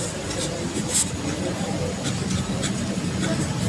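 Ballpoint pen scratching faintly across ruled notebook paper in short writing strokes, one a little louder about a second in.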